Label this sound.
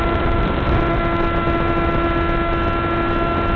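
model airplane motor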